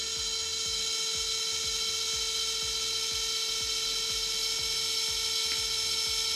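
Canon Ivy ZINK pocket photo printer running mid-print, feeding the photo out: a steady mechanical whine with a fast ticking underneath, a grinding, aggressive-sounding drive.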